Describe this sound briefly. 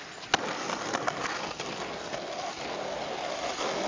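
Skateboard wheels rolling on rough asphalt.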